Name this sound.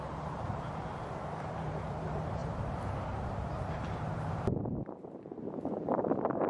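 wind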